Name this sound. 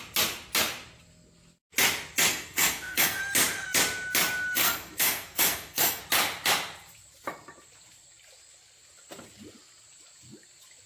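hammer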